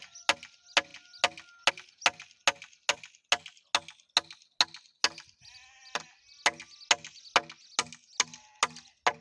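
Claw hammer driving a nail through a timber crossbeam into a wooden post: a steady run of ringing blows, about two and a half a second, with a short pause about five seconds in.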